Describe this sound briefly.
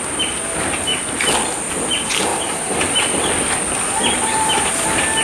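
Outdoor ambience: a steady high-pitched insect drone with frequent short bird chirps, and a few sharp clicks.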